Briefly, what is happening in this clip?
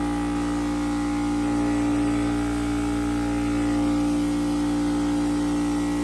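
Craftsman air compressor running steadily: its electric motor and piston pump giving a steady, loud hum with one strong tone.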